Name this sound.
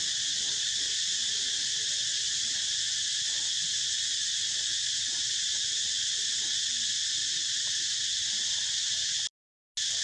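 insects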